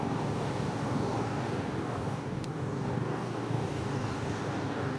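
Steady low rumble of background motor traffic, with one faint tick about two and a half seconds in.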